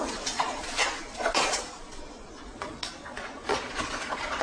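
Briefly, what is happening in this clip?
Granulated sugar poured from a paper bag into a plastic pitcher of sorrel, a soft hiss.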